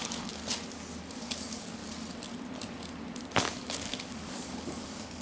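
One loud, sharp crack about three and a half seconds in, a neck joint popping (cavitating) during a chiropractic neck adjustment. It is preceded by a few fainter clicks over a steady low hum.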